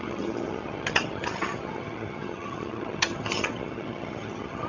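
A handful of faint, short clicks and light taps spread over a few seconds, over a steady low hum of room tone.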